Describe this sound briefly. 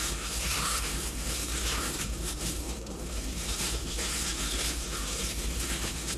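Plastic-gloved hands rubbing and turning whole pompano fish in a wet marinade of lemon juice, olive oil and spices.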